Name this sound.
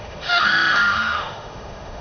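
waterfowl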